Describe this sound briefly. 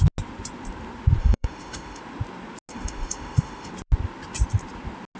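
Computer keyboard being typed on: irregular, quick key clicks and soft thumps as code is entered.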